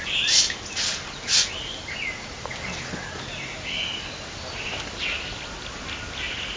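Hand trigger spray bottle squirting four times, about half a second apart, misting liquid onto leaves. Faint birds chirp in the background afterwards.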